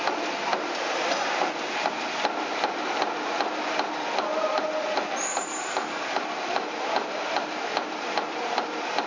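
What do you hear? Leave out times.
Stationary steam engine running steadily, its rods and valve gear clattering over a steady mechanical rush.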